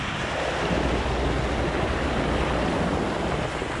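Steady rush of water with wind buffeting the microphone, swelling a little about half a second in and easing near the end.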